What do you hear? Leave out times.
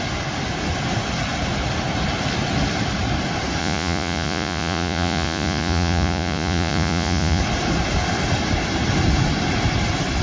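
Surf washing around coastal rocks, with wind rumbling on the microphone.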